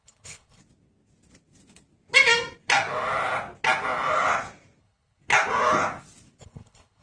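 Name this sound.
parakeet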